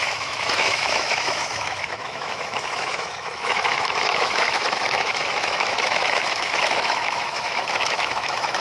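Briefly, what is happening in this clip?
Plastic toy dump trucks dragged through a shallow muddy puddle.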